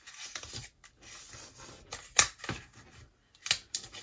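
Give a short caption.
Strip of cardstock being folded back and forth into a concertina and creased by hand: stop-start paper rustling and scraping.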